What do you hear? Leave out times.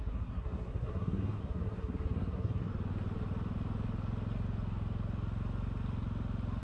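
Motor scooter riding along a rough road, its engine running steadily under loud low rumble of road and wind noise picked up by a bike-mounted action camera.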